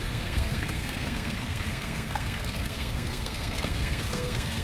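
Small fountain jets splashing steadily into a garden pond, a continuous trickling of water.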